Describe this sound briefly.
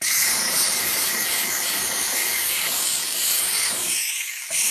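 Steam cleaner's narrow jet nozzle blasting steam into a radiator, a loud hiss released in spurts.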